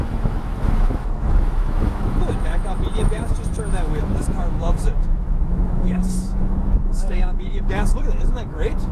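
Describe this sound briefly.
Porsche 911 GT3's flat-six engine heard from inside the cabin on track.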